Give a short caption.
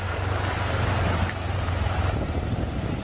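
A motor vehicle running steadily at low road speed.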